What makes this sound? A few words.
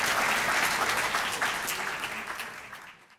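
applause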